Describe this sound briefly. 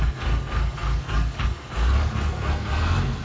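Diesel engine of a backhoe loader working hard as it pulls a car out of floodwater.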